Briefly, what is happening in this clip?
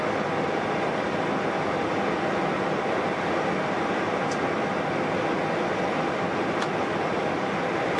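Steady cockpit noise of an Airbus A320-214 holding on the runway: engines at idle with the air-conditioning and equipment fans making an even hum and hiss.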